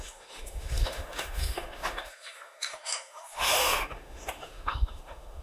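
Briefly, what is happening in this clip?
Close-up chewing and eating by hand: wet mouth clicks and smacks, irregular and frequent, as chicken curry and rice are chewed.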